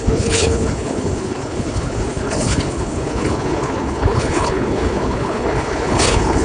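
A steel pointing trowel scraping wet mortar into the joints of a brick wall, about four short scrapes roughly two seconds apart, over a steady low rumble.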